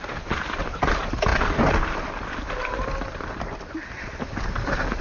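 Electric mountain bike (Santa Cruz Bullit) clattering over a rough dirt trail: a rapid, irregular rattle of knocks and clicks from tyres, chain and frame, loudest about one to two seconds in, over wind rumble on the bike-mounted camera's microphone.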